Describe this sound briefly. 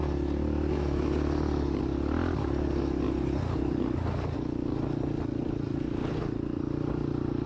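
Off-road vehicle engine running under way, loud and steady.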